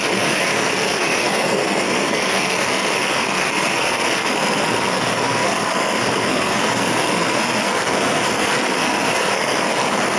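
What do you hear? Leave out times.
Light aircraft engine and propeller running steadily, heard from inside the cabin on final approach.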